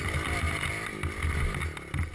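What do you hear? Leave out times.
Kawasaki KLX110 dirt bike's small single-cylinder four-stroke engine revving up and falling back again and again as it is ridden over bumps, with sharp knocks and rattles now and then.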